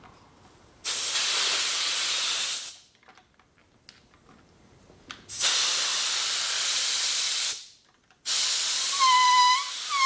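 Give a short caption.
Scattered light clicks and taps of a handlebar grip being handled and fitted.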